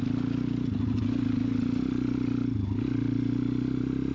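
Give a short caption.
Stomp WPB 140 pit bike's 140cc single-cylinder four-stroke engine running under way on a dirt track, its pitch rising and falling as the throttle opens and closes.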